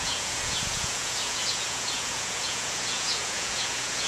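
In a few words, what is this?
outdoor ambience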